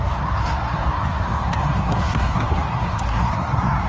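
Small dog digging hard into a mouse hole with its front paws: rapid scratching in loose soil with bits of earth flicking into dry grass, as a run of short ticks and one sharper click a little past halfway.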